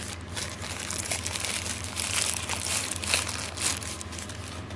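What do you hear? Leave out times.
Cardboard gift box being handled and opened, with scattered scrapes and clicks.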